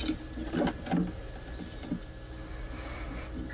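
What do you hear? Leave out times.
Steel knife blade on a wire hook being moved through a plastic tub of dark liquid.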